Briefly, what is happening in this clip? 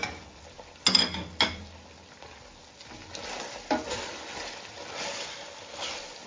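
Wooden spatula stirring and scraping minced beef, onions and garlic frying in a stainless steel pot, with sizzling and repeated scrapes and knocks against the pot.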